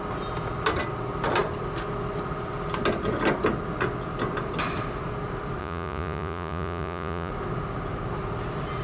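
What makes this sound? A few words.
shock absorber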